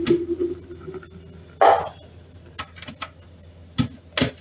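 Thick smoothie pouring from a blender jar into a glass jug: a faint, quiet flow, with one brief louder sound about two seconds in and a couple of small clicks near the end.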